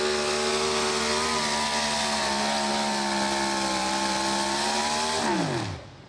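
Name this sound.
truck engine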